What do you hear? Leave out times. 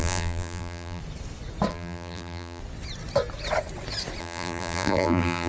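Hands scraping and scooping through loose soil to lift elephant foot yam corms.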